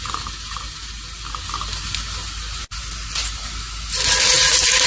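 Beef short rib laid into hot oil in an enamelled pot, starting to sizzle loudly about four seconds in as it begins to brown; before that, only faint quiet.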